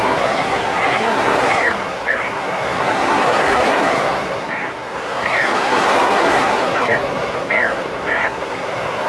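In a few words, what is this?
surf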